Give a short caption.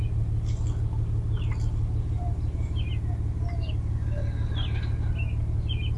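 Pickup truck's swapped-in engine running steadily as the lowered GMC Sierra drives slowly, heard from inside the cab, with faint short chirps and squeaks scattered over it.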